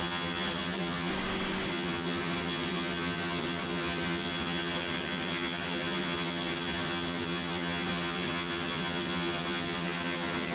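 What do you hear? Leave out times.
Cone calorimeter's exhaust blower running steadily.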